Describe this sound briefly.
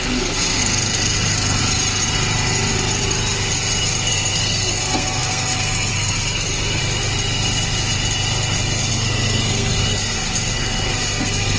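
Computerized quilting machine's sewing head running steadily as its gantry carries it across a framed quilt panel, a continuous mechanical hum and chatter.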